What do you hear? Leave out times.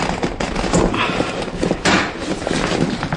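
Handling noise from inside a Garpun 4.5 hybrid kayak: the fabric skin rustling and scattered clicks and knocks of the aluminium frame parts as hands fit them into the hull.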